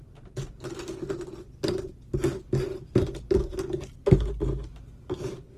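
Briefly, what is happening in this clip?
Jigsaw puzzle pieces being handled on a tabletop: irregular quick clicks, taps and scratches as pieces are picked up, slid around and pressed into place.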